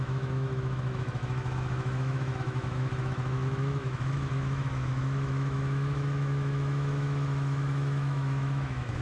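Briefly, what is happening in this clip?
Polaris Khaos 850 snowmobile's two-stroke twin engine running at a steady, even speed while the sled rides.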